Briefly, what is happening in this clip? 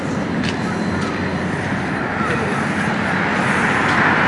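Outdoor street ambience.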